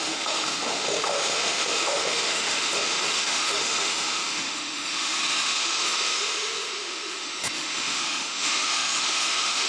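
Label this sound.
soundtrack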